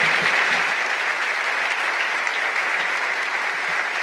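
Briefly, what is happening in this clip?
An audience applauding.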